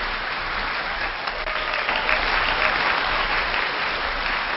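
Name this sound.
applause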